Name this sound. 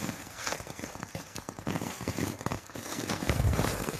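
firework fountain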